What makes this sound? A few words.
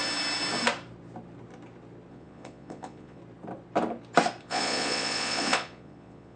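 electric screwdriver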